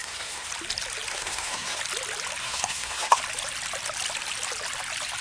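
Shallow stream water running and rippling over a pebble bed close to the microphone, with one sharp plop about three seconds in.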